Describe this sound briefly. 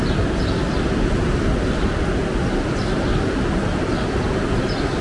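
Steady outdoor rumble in the low range, with short, high chirps scattered through it.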